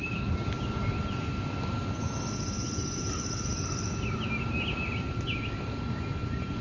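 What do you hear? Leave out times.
Small birds in the tree canopy giving short scattered chirps.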